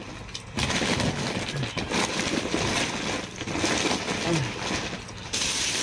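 Plastic shopping bags rustling and crinkling as items are handled and crammed in, sharper and brighter near the end.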